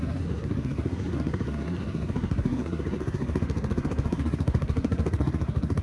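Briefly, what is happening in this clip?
2019 KTM 690 SMC R's single-cylinder engine cold-started through an FMF 4.1 exhaust and titanium header with no dB-eater or catalytic converter, so it is effectively straight-piped.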